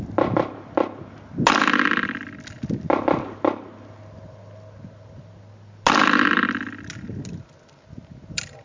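Two shots from a Smith & Wesson Model 629 .44 Magnum revolver, about four seconds apart, each ringing out and dying away over about a second. Fainter sharp cracks come between and after them.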